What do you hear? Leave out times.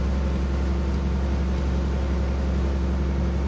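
A large sawmill band saw runs steadily with a loud, deep machine hum as it cuts a thick suar (monkeypod) log on the carriage.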